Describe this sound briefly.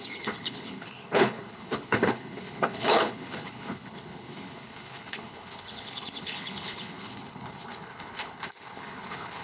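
Scattered knocks and light metallic clinks as a plastic snorkel with threaded studs is pushed and shifted into place against a Mitsubishi Delica L400's front wing.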